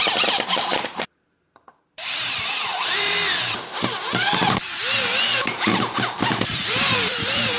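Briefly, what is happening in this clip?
Electric drill driving screws into plywood, its motor whine rising and falling as the trigger is squeezed and released, in three long stretches separated by two short silences.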